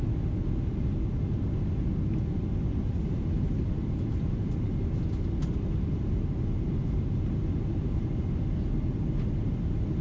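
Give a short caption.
Steady low rumble of a Boeing 777-200 airliner's engines and airflow heard inside the cabin by the wing, on final approach with the flaps extended.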